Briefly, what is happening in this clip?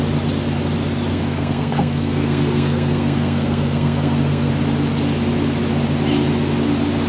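Scattered short, high bird chirps, many falling in pitch, over a steady high insect drone, in tropical forest. A steady low mechanical hum runs underneath and is the loudest part.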